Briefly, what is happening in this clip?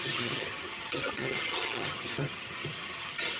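Wooden spatula stirring and scraping a metal pan of spinach leaves cooking over a gas flame, with a steady sizzle.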